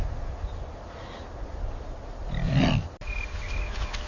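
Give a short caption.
Three rough, roaring calls over a low rumble.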